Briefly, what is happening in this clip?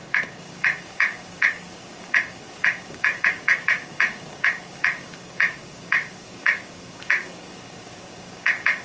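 Key-press clicks of a touchscreen phone's on-screen keyboard.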